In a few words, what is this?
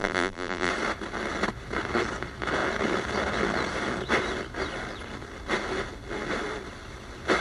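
radio static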